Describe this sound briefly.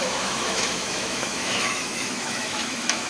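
Tapioca chips deep-frying in a large iron kadai of oil: a steady sizzle.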